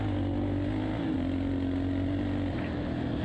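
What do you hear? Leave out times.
Yamaha Raptor 700 ATV's single-cylinder engine under hard acceleration on a dirt drag strip. Its pitch climbs and drops several times as it revs and shifts, over steady wind rush on the microphone.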